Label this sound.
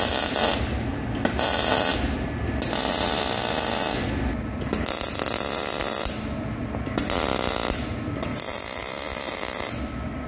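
workshop tools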